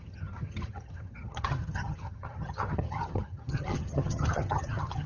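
A husky and a white dog wrestling in play, making a run of short dog vocal sounds that come thicker and louder in the second half.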